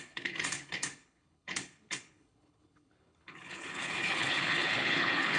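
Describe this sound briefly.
Glass marbles rolling and clattering down the winding groove of a wooden HABA marble slope.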